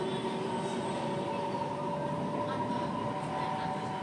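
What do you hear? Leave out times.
Inside a C151 metro train car with Mitsubishi GTO-chopper traction, running between stations: a steady rolling noise of wheels on rail.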